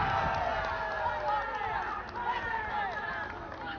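Many voices shouting and yelling together outdoors as a goal is celebrated in a youth football match, loudest at the start and thinning out towards the end.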